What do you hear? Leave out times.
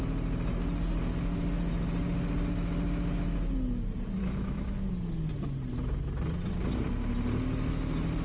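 Valmet 602 tractor's diesel engine running under work, its revs rising and falling several times with some clatter from the machine.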